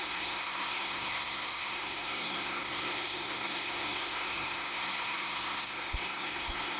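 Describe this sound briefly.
Belt grinder running, with a wooden knife handle pressed against the abrasive belt: a steady sanding hiss over the machine's hum.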